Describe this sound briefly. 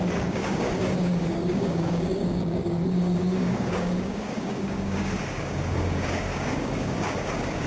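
Inside the cabin of a 2003 Porsche 911 GT3 RS spinning after a right-rear tire blowout: the flat-six engine holds a steady note.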